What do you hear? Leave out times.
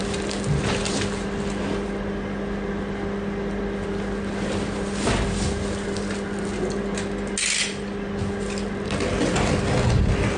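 A cardboard parcel being handled and cut open with a utility knife: scattered clicks and knocks.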